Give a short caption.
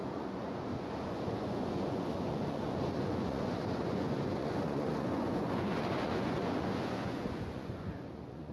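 Ocean surf breaking on a sandy beach: a continuous rushing wash of water that swells louder as each wave breaks and eases as it runs up the sand, several times over.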